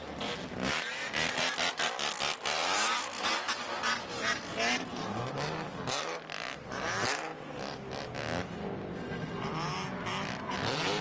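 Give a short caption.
A group of kaido racer (bosozoku-style) cars with tall exhaust pipes revving together as they pull out.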